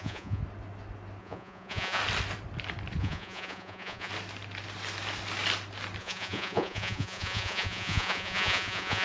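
Grey plastic poly mailer bag crinkling and rustling as it is cut open with scissors and pulled apart by hand, louder from about one and a half seconds in.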